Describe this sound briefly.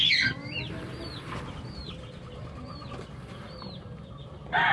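A rooster crowing.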